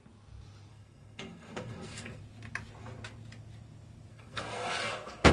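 Foil baking pan slid onto the wire rack of an electric oven with a few light clicks and scrapes, then the oven door shut with one sharp thud near the end.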